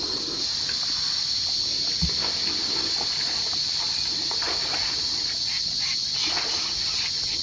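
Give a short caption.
A steady high insect chorus drones throughout, with irregular splashing and sloshing of water as an elephant calf struggles against the bank of a water hole and adult elephants' trunks stir the shallows.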